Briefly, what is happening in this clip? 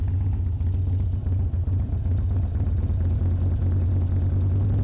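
A 2000 Harley-Davidson Dyna Wide Glide's 88-inch carbureted V-twin running at idle through aftermarket slip-on mufflers, loud and steady.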